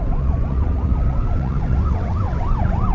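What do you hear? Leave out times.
Emergency vehicle siren in city traffic.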